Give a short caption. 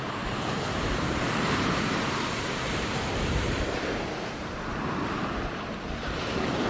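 Small waves breaking and washing up a sandy beach.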